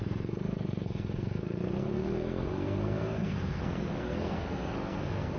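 Motorcycle engine running close by, its pitch rising as it accelerates, then rising again about three and a half seconds in, over steady street traffic.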